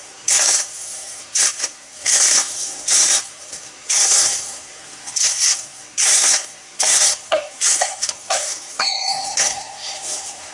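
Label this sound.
snow shovel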